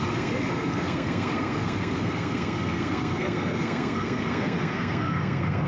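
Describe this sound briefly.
Small amusement-park train ride running on its elevated steel track, a steady loud rumble, with faint children's voices over it.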